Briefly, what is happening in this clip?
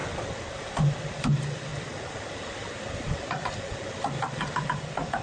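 Scattered knocks and crackles as loose bark is torn off a large log on a wood lathe.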